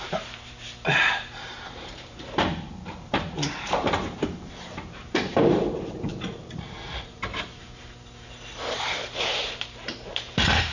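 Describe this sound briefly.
Scattered metallic clanks and knocks as a heavy-truck starter motor is worked loose by hand from a Caterpillar 3406B diesel, over a steady low hum.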